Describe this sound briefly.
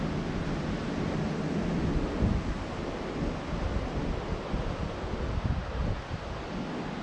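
Wind buffeting a GoPro's microphone in an irregular low rumble, over a steady wash of surf from the nearby beach.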